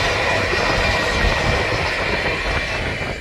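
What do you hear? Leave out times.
Union Pacific passenger cars rolling past at speed, with wheels clattering over the rail joints.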